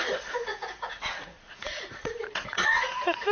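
Young men laughing in short breathy bursts, with a higher squealing laugh about two and a half seconds in and a single sharp click a little before it.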